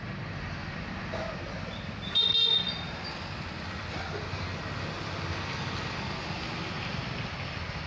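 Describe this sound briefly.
Steady street traffic noise.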